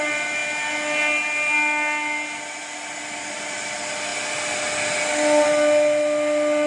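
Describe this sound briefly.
CNC router spindle whining at a steady pitch while its bit carves a wooden door panel. The cutting noise swells and fades as the bit moves through the wood.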